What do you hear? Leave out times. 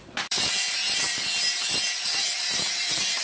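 Hand hammer striking a steel knife blank on a steel stake.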